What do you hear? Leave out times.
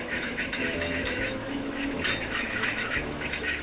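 Metal spoon stirring an oil and lemon juice dressing in a small glass bowl.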